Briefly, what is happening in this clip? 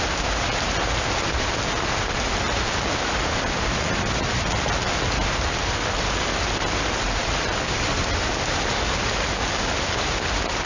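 Steady, dense rainfall.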